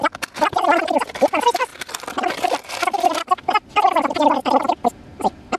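Cardboard action-figure window box and its clear plastic inner tray being slit open and pulled apart by hand, with irregular squeaky rubbing and crinkling. Near the end it thins out to separate sharp plastic clicks.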